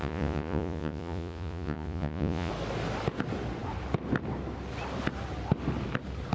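Fireworks display going off: a quick, irregular run of sharp bangs from bursting shells, several close together at times.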